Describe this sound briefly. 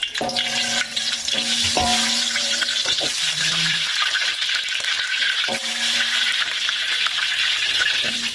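Shallots, garlic and red chillies sizzling steadily as they fry in hot oil in a metal wok.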